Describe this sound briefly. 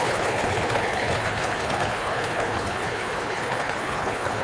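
Fleischmann HO-scale BR 39 model steam locomotive and its coaches running on the track: a steady running noise from the electric motor and the wheels on the rails, with small clicks throughout.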